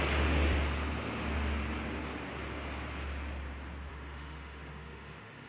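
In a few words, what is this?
motor vehicle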